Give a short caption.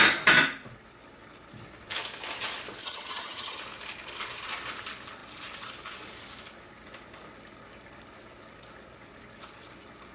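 Thickened stew bubbling and sizzling in a stainless steel pot on raised heat.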